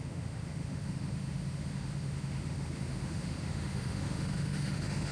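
A motor engine running steadily in the background, a low hum that grows louder toward the end.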